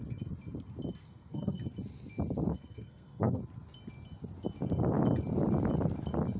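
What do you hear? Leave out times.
Metal wind chimes ringing, with scattered high notes throughout.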